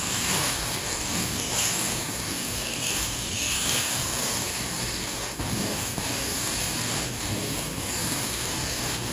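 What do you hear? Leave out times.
Carpet-cleaning hot-water extraction wand spraying hot water into the carpet and vacuuming it back up.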